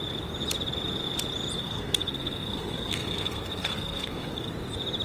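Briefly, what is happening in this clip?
Steady high insect trilling.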